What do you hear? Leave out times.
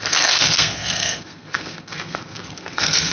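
Paper and plastic wrapping rustling and crinkling in irregular bursts as a paper gift packet is torn open and a pack of highlighter pens is unwrapped.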